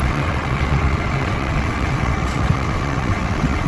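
New Holland tractor's diesel engine running steadily as it pulls a stuck truck out of the mud.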